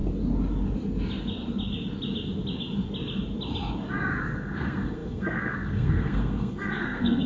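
A crow cawing faintly three times, each call about half a second long, starting about three and a half seconds in. Before the caws there is a quick run of short, high chirps.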